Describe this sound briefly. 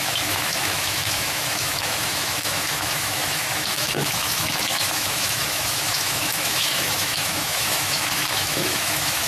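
Potato strips deep-frying in hot oil in a wok.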